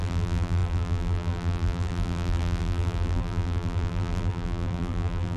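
Steady rush of strong wind and heavy seas around a sailing catamaran under way in a near-gale, over a deep low rumble.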